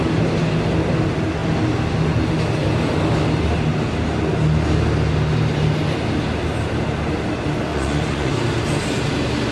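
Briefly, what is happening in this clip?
Container freight train's wagons rolling past, a steady loud rumble and rattle of steel wheels on the rails.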